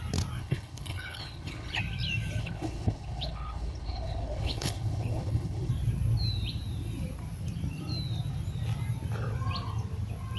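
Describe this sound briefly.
Birds chirping in short scattered calls over a low steady rumble. A few sharp clicks.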